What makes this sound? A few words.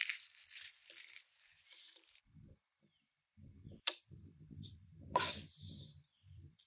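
garlic peeling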